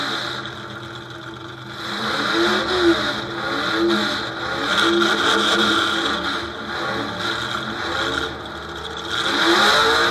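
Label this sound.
truck engine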